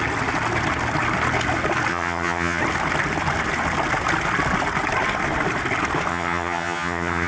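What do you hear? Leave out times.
Water pouring from a glazed clay jar and splashing down over the rocks of a garden rock fountain: a steady, even rush of falling and trickling water.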